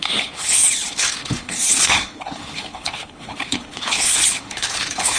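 Festool tape measure being worked by hand: the steel blade run out and retracted in several bursts of whirring, ratcheting rattle, with clicks from the plastic housing and its retract button.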